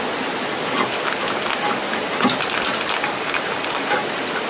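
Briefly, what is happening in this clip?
Cat chewing and licking at a cord held in its mouth: irregular soft clicks and smacks of teeth and tongue, scattered through.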